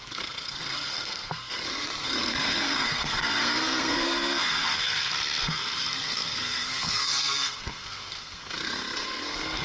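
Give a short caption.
Motocross motorcycle engine revving up and down through the gears as it rides a dirt track, heard from a camera on the bike, its pitch rising and dropping again and again.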